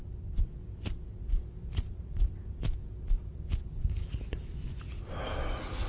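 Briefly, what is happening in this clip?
Close-miked hand sounds.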